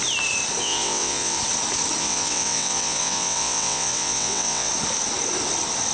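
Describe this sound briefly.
Steady high-pitched chorus of rainforest insects.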